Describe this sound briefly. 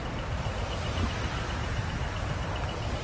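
Large tour coach's diesel engine running as the coach rolls slowly past, a steady low rumble.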